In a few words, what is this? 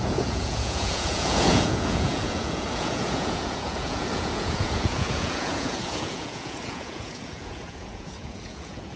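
water splashing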